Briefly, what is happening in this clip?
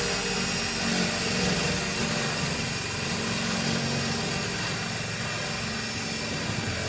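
DeWalt cordless drill boring through a steel seat bracket with a lubricated bit. After a few clicks.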